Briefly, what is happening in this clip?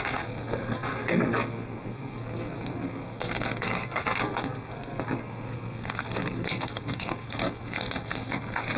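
Hockey card pack's plastic foil wrapper being handled and torn open, crinkling in bursts of quick crackles.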